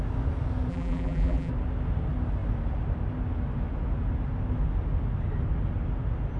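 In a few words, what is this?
engine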